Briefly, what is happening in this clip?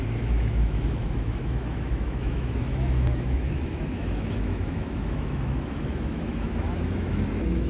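Outdoor street ambience: road traffic passing.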